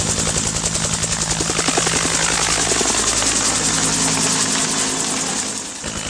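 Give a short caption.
Bell UH-1 Huey helicopter running loud, its rotor beating fast and evenly over the engine's hum.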